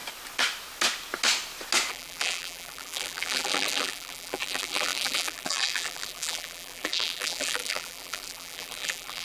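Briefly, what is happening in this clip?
A string of sharp knocks and clicks.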